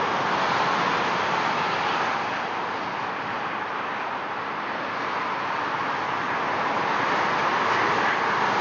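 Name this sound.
jet engine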